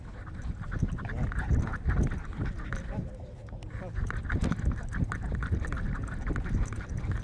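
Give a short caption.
Sound from a GoPro mounted on a Boston Terrier's harness as it runs and plays on grass: irregular thumps and rubbing as the camera jostles with the dog's movement, the dog's own animal sounds, and people's voices in the background.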